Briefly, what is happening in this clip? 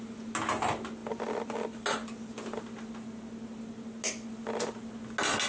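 Small hand tools being worked on thin hookup wire and handled on a workbench: a handful of sharp clicks and snips with rustling between them.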